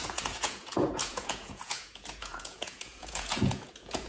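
Tea-bag wrapper crinkling and crackling in quick small clicks as it is handled and bitten open, with two dull knocks, one about a second in and one near the end.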